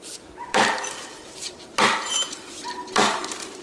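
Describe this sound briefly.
Rinaldi "American" boy's axe chopping into a fallen beech log, the steel head striking wood with sharp chops.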